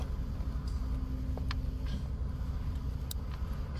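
A few short sharp clicks of parts being handled as hands work among the wiring and intake of a truck's engine bay, over a steady low rumble.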